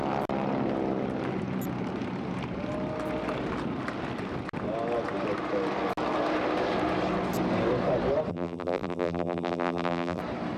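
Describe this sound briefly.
Engines of propeller planes and a Westland Wasp turbine helicopter flying past overhead in formation: a steady drone made of many pitched tones.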